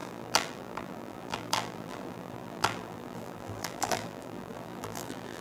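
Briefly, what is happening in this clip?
Irregular sharp plastic clicks and taps from hands and a small tool working on the bottom case of a Dell Inspiron 3576 laptop, about fifteen in all.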